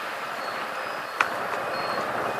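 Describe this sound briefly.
Steady road noise while riding a motorbike.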